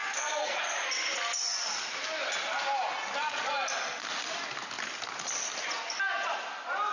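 A basketball being dribbled on a hardwood gym floor, with spectators' voices carrying through the hall.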